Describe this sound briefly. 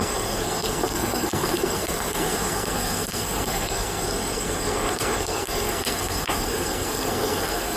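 Lock pick and tension wrench working the pins of a Brinks marine padlock fitted with security pins.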